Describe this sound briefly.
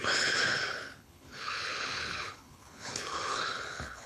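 A person breathing faintly close to the microphone.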